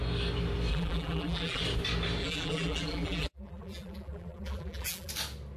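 A steady low hum with light crackling cuts off about three seconds in. Then comes a softer hum and two sharp clicks close together about four and a half seconds in, as the pull tab of an aluminium Pepsi can is cracked open.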